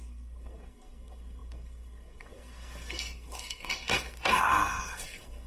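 Drinking glasses with iced cocktails knocked down onto a table: quiet liquid and glass sounds, then two sharp clinks about four seconds in, followed by about a second of rustling noise and one more click near the end.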